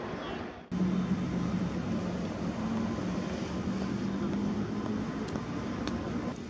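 Outdoor city background noise, steady and fairly loud. It breaks off suddenly about half a second in, then goes on with a steady low hum under it.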